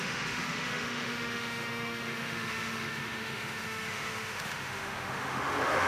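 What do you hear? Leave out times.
Case IH Puma tractor's diesel engine running steadily under load while ploughing.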